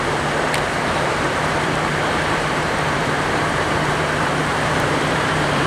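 Steady rush of river water flowing over rocks, with a steady low drone from a diesel locomotive hauling the passenger train on the far bank.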